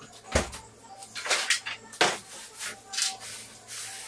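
Kitchen clean-up clatter. There are two heavy thuds about half a second and half a second in, and a sharper knock about two seconds in, as things are handled and set down. Rustling and rubbing fill the gaps between them.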